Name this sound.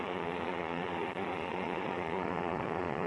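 steam safety valve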